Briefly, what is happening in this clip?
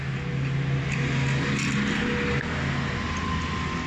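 Metal parts and tools clinking and rattling as a diesel fuel injector is handled and worked with a wrench.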